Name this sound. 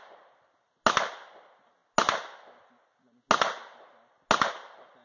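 pistol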